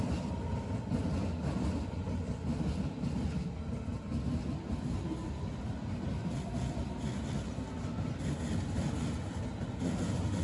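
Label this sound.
train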